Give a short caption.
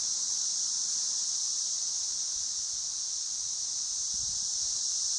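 Chorus of cicadas: a loud, steady, high-pitched buzz that never lets up.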